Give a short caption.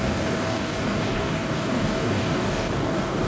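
Helicopter cabin noise in flight: a steady rush of rotor and turbine engine noise with a constant whine running through it.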